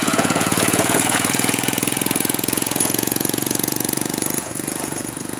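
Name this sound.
motorcycle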